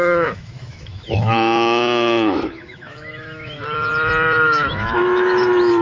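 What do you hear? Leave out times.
Calves mooing: a series of about nine loud, drawn-out calls that rise and fall in pitch.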